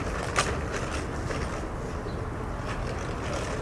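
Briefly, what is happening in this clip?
Steady outdoor background noise with a low rumble and a few faint clicks or knocks.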